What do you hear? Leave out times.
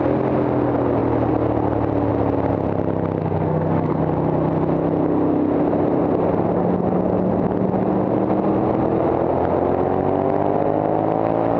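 Horvath Guzzi racing motorcycle's Moto Guzzi V-twin engine heard from on board at racing speed.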